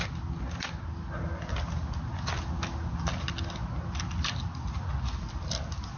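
Shock-corded alloy poles of a folding camp-chair frame snapping into their plastic hub joints: a scattered series of sharp clicks, the loudest about half a second in, over a steady low rumble.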